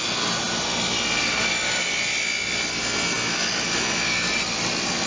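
Table saw ripping a quarter-inch-thick aromatic Eastern red cedar tongue-and-groove board into narrow strips: a loud, steady cutting noise as the board is fed along the fence.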